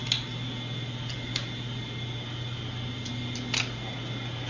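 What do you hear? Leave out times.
Light clicks and taps of a small screwdriver and metal nuts against black plastic robot leg and foot brackets as the bolts are worked in by hand.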